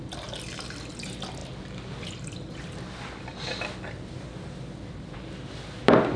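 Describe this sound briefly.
Sweet pickle juice pouring from a glass jar into a slow cooker's liquid, dribbling and splashing.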